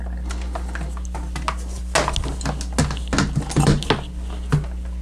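Rustling and a flurry of light clicks and taps as a power adapter's cord is unwound and laid out on a tabletop, busiest between about one and a half and four and a half seconds in. A steady low hum runs underneath.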